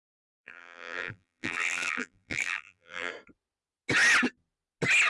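A person coughing four times, loud and sharp, with a breath drawn in before the first cough and another between the second and third.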